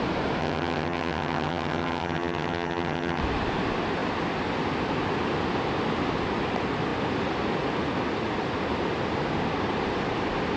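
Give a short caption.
Steady rush of whitewater rapids: a continuous, even roar of fast water over rocks.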